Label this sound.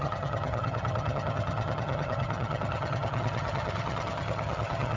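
diesel engine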